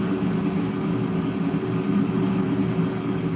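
Air fryer running while cooking potatoes: a steady fan hum with a faint airy hiss, unchanging throughout.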